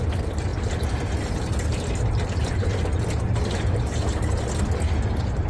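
Evans coolant trickling steadily out of a loosened hose at the water pump and into buckets below.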